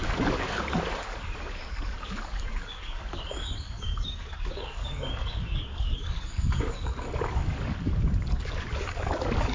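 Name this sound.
canoe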